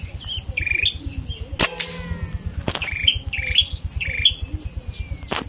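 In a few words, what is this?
insect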